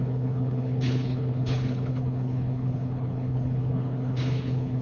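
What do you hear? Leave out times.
Steady low hum inside the cabin of a Toyota Rush idling at a stop: the cabin drone the video sets out to show.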